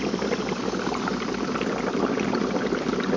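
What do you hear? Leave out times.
Air bubbles rising and bubbling through a Surf8 floating upflow algae scrubber, fed by a Hailea ACO-9730 air pump. A steady, crackly bubbling that grows louder as it is approached. The growth compartments are full of algae, which muffles the bubbling and keeps it fairly quiet.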